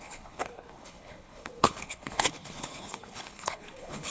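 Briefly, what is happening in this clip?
Hands handling a cardboard box: scattered scrapes, taps and clicks of cardboard as the lid is opened and a hand reaches inside.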